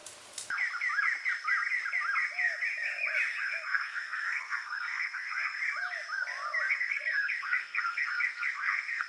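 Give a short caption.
Birds chirping outdoors, scattered calls and short glides with a few sharp clicks.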